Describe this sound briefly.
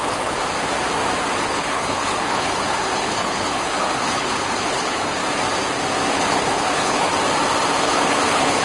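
Plastic film washing line running: a steady mechanical drone of its motors mixed with water churning in the washing tanks.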